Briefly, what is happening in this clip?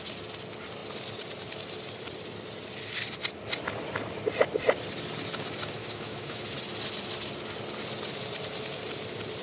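A steady high hiss with sharp clicks and short rattling swells at uneven intervals.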